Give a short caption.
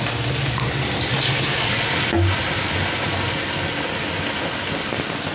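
Besan-battered bread slices (bread pakoras) sizzling steadily in hot oil in a kadhai.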